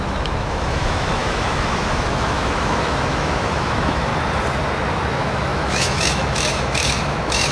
Soundscapes > Urban
20250312 TheUpperPartJardinsMontbau Humans Natura Bird Nice
Bird, Humans, Jardins, Montbau, Nature, Nice, Part, The, Upper